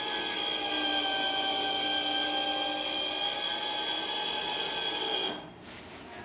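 Electric motor of a central-office 48 V battery emergency-group switch running, turning its gears and screw shafts with a steady whine as it switches the emergency battery groups back out; it stops abruptly about five seconds in.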